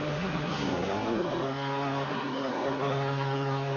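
Cub Cadet Ultima ZT1 zero-turn mower engine running loud. Its speed dips and changes about half a second in, then holds steady, the noise loud enough to hurt the ears without earplugs.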